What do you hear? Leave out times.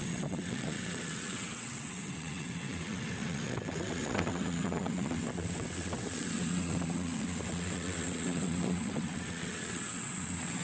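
CrossCountry Voyager diesel multiple unit pulling out: its underfloor diesel engines run with a steady low drone while a high whine climbs slowly in pitch as the train gathers speed.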